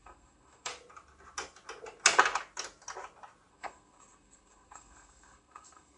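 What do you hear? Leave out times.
Irregular light clicks and knocks of small hard parts and tools being handled.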